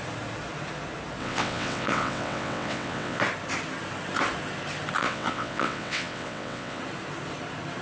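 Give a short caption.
Kitchen knife slicing green bird's-eye chillies on a plastic cutting board.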